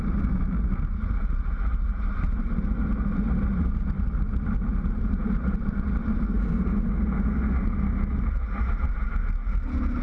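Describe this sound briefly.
Steady rush of wind buffeting an action camera's microphone as a bicycle descends a mountain road at speed, a constant deep rumble with a hissing edge.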